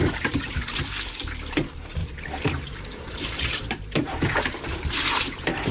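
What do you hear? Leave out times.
Water splashing and trickling in bursts as peaches are washed by gloved hands in a plastic colander, with a few soft knocks of the fruit against the colander.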